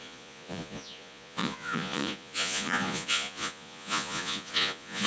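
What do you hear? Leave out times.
A lidded plastic mixer-grinder jar holding milk, coffee and ice cream being shaken and moved by hand: irregular soft knocks and rattles, with liquid sloshing inside.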